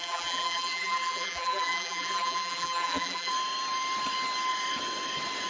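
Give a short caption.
Greenote GSC50 cordless stick vacuum cleaner running with its crevice nozzle on upholstery: a steady high whine over the rush of sucked air, with a few brief soft knocks as the nozzle is moved over the fabric.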